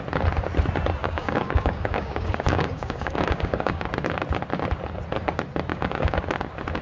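Aerial fireworks shells launching and bursting in quick succession: a dense, unbroken run of bangs and sharp pops with no pause between them.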